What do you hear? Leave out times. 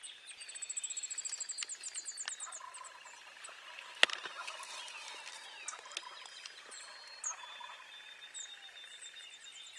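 Dawn chorus of songbirds, many overlapping whistled and trilled songs.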